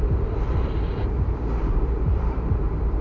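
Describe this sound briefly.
A car driving along a town street, heard from inside the cabin: a steady low rumble of engine and tyre noise.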